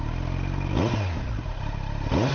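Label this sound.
motorcycle engine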